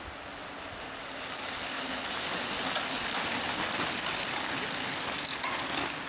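A group of mountain bikes riding past on a dirt trail: knobby-tyre noise on the dirt swells as the pack comes close and eases off again, with scattered clicks and rattles from the bikes.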